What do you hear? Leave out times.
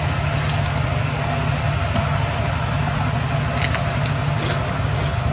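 Steady drone of forest insects, with two constant high-pitched tones over a haze of hiss. A steady low rumble runs beneath it, and a few faint clicks stand out.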